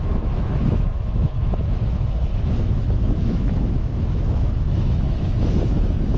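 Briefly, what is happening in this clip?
Wind buffeting the microphone of a camera carried on a moving bicycle: a steady low rumble with a hiss above it.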